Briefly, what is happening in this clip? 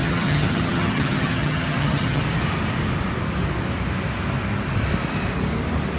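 Steady road traffic noise from passing cars.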